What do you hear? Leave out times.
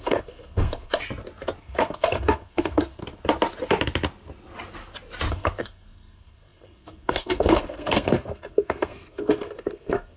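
Irregular plastic clicks, knocks and rustles as a Tefal steam generator iron is handled and set down, with a couple of short pauses.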